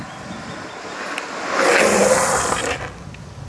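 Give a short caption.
Longboard wheels rolling over asphalt.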